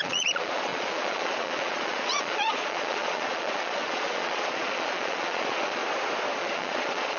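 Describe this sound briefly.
Mountain stream rushing over rocks and small falls, a steady hiss of water, with a handful of short rising chirps over it.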